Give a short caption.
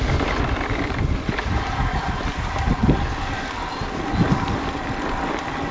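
Mountain bike riding over a rough dirt track: rumble and rattle of the bike and tyres over the bumpy ground, mixed with wind on the microphone.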